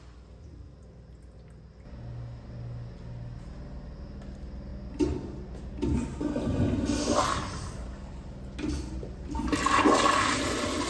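American Standard Madera flushometer toilets flushing: one flush cuts off right at the start, a couple of sharp knocks follow about four and a half and five and a half seconds in, and a loud rush of flush water begins about nine and a half seconds in as the next toilet flushes.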